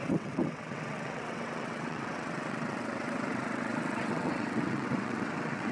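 Small farm tractor's engine running steadily as it tows a float past at walking pace, with two sharp knocks close together near the start.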